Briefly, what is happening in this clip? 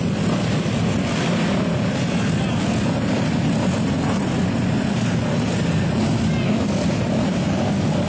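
Several flat-track racing motorcycle engines running hard as they lap the track, a loud, continuous drone whose pitch wavers as riders throttle on and off.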